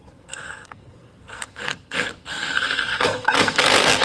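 Cordless impact driver driving 4-inch 5/16 GRK structural screws through a railing post's steel base plate into wood blocking. It starts in a few short bursts about one and a half seconds in, then runs loud and continuous near the end.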